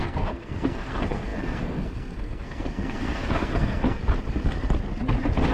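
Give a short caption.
YT Capra Core 3 MX mountain bike ridden down a rough trail.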